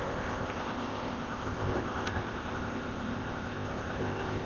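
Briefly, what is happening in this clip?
1972 Chevrolet El Camino's engine idling steadily.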